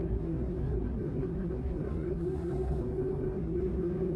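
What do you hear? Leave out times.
Airbus A320's turbofan engines running at taxi power, heard from inside the cabin over the wing: a steady drone with a constant hum tone and a low rumble.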